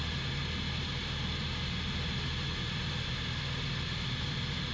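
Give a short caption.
SportCruiser light aircraft in cruise, its Rotax 912 four-cylinder engine and propeller giving a loud, steady drone.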